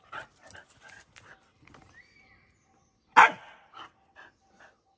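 Two dogs play-fighting, with a string of short barks and one much louder bark a little under three and a half seconds in, followed by a few quieter ones.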